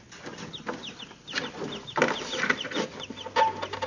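Newly hatched Pharaoh quail chicks peeping: a quick run of short, high peeps, each sliding down in pitch.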